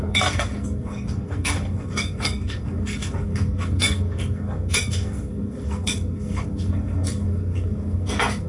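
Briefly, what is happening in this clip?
Metal spoons and chopsticks clinking and scraping against ceramic bowls, plates and a pot in irregular taps while a meal is eaten.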